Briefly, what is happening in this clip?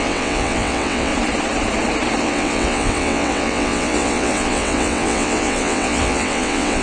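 Steady, even background noise.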